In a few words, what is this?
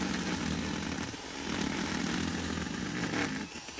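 rotary tool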